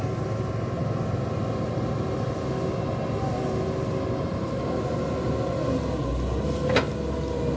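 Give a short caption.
Doosan DX140W wheeled excavator's diesel engine running steadily as the machine drives and works its arm.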